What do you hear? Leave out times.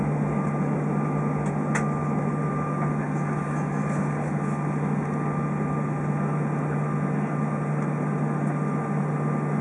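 Cabin noise of an Airbus A320 taxiing with its engines at idle.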